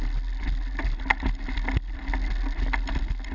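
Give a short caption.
Mountain bike riding a rough dirt and gravel trail, heard through the camera mounted on it: a steady rumble and rattle of tyres and vibration over the ground, mixed with wind on the microphone.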